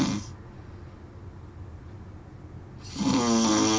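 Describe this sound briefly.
A sleeping man snoring.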